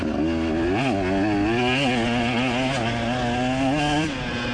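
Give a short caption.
KTM 125 two-stroke dirt bike engine revving under the rider's throttle.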